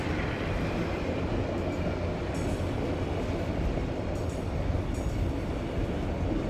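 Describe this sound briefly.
Freight train rolling by.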